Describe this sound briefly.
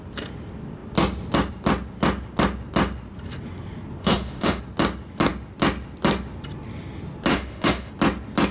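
Hammer striking a steel mason's chisel held on a paving stone to cut it: a first single blow.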